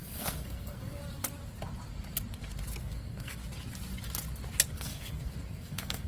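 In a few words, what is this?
insect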